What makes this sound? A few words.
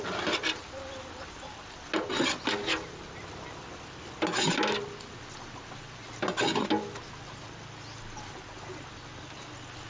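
cooking pot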